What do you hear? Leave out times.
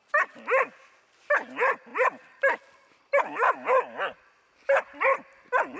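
Four-month-old Bracco Italiano puppy barking.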